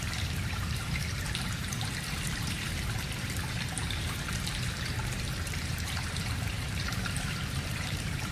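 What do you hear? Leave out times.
Sea water washing steadily onto a shore, a continuous even rush of water with no breaks.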